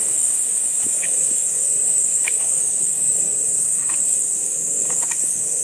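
Steady high-pitched drone of insects, with a few faint ticks of a folding knife cutting a garlic clove on a cutting sheet.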